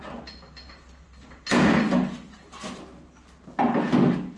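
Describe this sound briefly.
Trim strip being pried off a steel Volvo 240 boot lid, four sharp clanks as the tool levers it and the clips snap loose.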